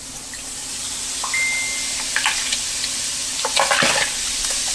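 Iron Out powder pouring from a plastic measuring cup into a tub of cold water, which sizzles faintly as it dissolves. A few sharp clicks come about four seconds in.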